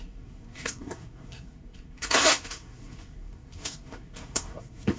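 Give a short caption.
Packing tape pulled off a roll and run across a cardboard shipping box to seal it: three short noisy pulls.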